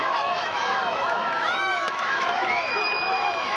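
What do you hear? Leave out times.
Crowd of spectators at a stadium, many voices talking and shouting over one another at a steady level, with a few brief high steady tones cutting through.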